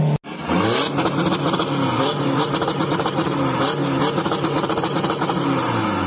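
SEAT Exeo saloon's engine revved repeatedly, the pitch rising and falling in quick blips and dropping back near the end. About half a second in, another car's engine, falling in pitch, cuts off abruptly.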